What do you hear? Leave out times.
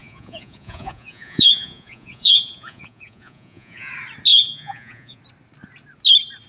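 Mixed flock of budgerigars, cockatiels and grey francolins calling.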